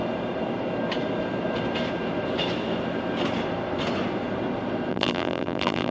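A train rolling past, the hauled cars of a KORAIL Line 4 electric multiple unit, with a steady rumble. Sharp wheel clacks come every second or so, often in pairs.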